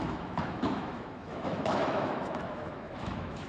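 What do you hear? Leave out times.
Padel rally.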